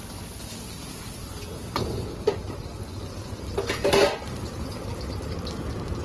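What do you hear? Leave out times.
Vegetables sizzling in hot oil in an iron wok as they are stir-fried, with a steel ladle knocking and scraping against the wok several times.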